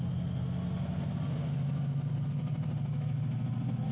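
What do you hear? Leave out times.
Class 68 diesel locomotive 68013, with Class 57 57301 coupled behind, pulling out and passing close by under power.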